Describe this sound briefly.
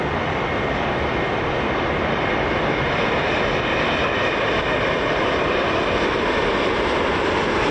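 Airliner engines running.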